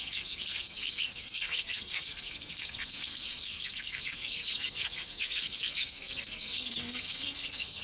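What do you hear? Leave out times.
Black-browed reed warbler singing: a rapid, unbroken run of high, varied chattering notes.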